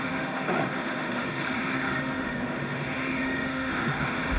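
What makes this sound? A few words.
machine hum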